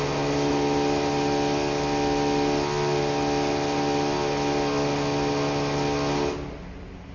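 A steady electrical hum, one unchanging pitch with many overtones, that cuts off suddenly near the end.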